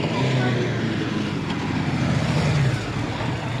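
A Yamaha sport motorcycle's engine running as the bike rides up and comes to a stop. It sounds steady, with a slight rise in pitch and loudness before it eases off near the end.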